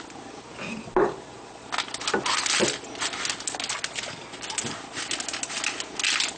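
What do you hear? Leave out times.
Oven paper (parchment) crinkling and rustling as hands roll a sponge cake up inside it and press it into shape, with a dense crackle of fine clicks.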